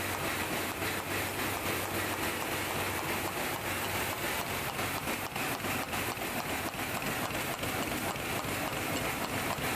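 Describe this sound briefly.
An automatic 08B roller chain production line running: its machines press and feed steel chain in a rapid, continuous metallic clatter.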